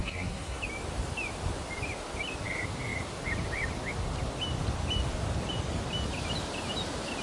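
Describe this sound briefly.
Birds chirping in short calls over a steady background rush.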